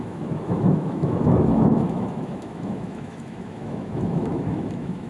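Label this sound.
thunder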